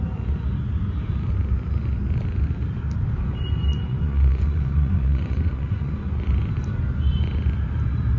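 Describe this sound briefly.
Persian kitten purring steadily, close to the microphone, as a continuous low rumble.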